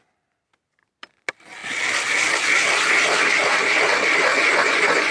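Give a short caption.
Footsteps crunching on snow.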